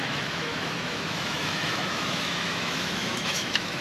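Steady background noise of a busy roadside food stall, a continuous hum and hiss, with a couple of light clicks near the end.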